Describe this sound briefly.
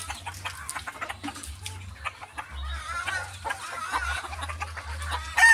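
Young gamefowl roosters and hens clucking.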